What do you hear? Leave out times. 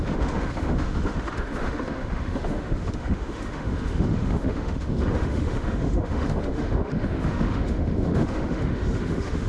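Wind buffeting the microphone over the noise of a Giant Reign E+ electric mountain bike riding a rough dirt trail: tyres rolling and the bike rattling over the ground, steady throughout.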